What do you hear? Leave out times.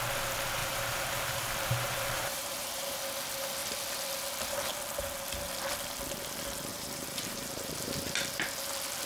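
Wooden spatula scraping and knocking against a stainless steel sauté pan as red wine simmers and sizzles in it, deglazing the pan with spring onion, garlic and ginger.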